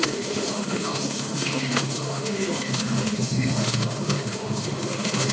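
Metal spatula scraping and clanking against a large steel wok as fried rice and noodles are stir-fried, a quick run of irregular clicks and scrapes. A steady low hum runs underneath, growing stronger about halfway through.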